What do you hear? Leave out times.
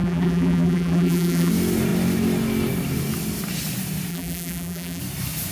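A motor vehicle engine running steadily, with three short bursts of hissing.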